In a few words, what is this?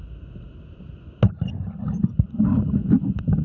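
underwater water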